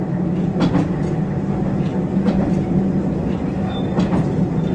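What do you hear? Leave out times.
Diesel railcar running along the track, heard from inside the car: a steady engine drone with scattered wheel clicks over the rails.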